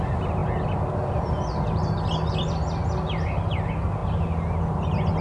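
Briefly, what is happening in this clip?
Songbirds chirping and singing in short scattered phrases over a steady low hum.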